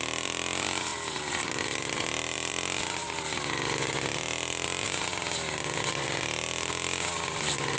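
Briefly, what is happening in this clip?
49cc backpack brush cutter engine running at high speed.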